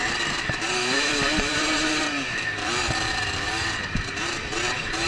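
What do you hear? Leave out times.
Dirt bike engine running under load on a rough trail, its pitch rising and falling with the throttle.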